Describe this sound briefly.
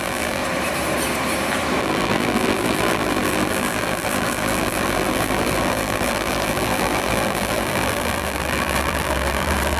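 Loaded diesel log trucks running past on a rough dirt road, the engines rumbling deep and the timber-laden bodies rattling and clanking.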